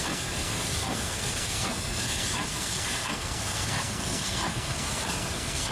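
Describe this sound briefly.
GWR Hall-class steam locomotive 4953 Pitchford Hall starting a goods train away: loud steam hiss with exhaust chuffs.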